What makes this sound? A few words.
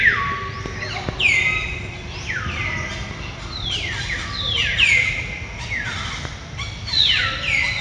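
bird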